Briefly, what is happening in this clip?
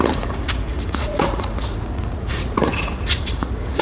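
Tennis ball struck back and forth in a long rally on a hard court.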